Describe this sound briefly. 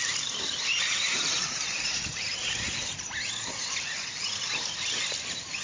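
Electric motors and gear trains of two Axial RC crawler trucks, a Wraith and an SCX10, whining high, rising and falling in pitch with the throttle as they drive through mud.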